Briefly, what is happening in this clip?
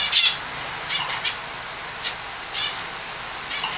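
Zebra finches calling in a cage.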